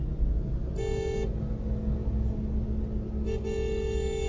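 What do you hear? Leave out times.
Steady engine and road rumble inside a moving van's cabin in city traffic, with car horns honking.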